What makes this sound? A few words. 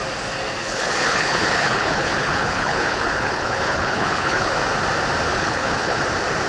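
aircraft wind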